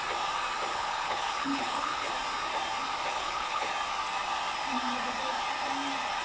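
Wagner electric heat gun running steadily, blowing hot air to shrink plastic shrink wrap around a game case; an even rushing hiss with a steady hum near 1 kHz.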